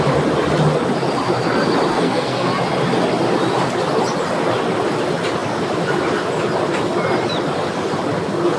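Boat engine running in gear while the bowrider is power-loaded onto its trailer, its propeller churning the water into a steady rushing wash.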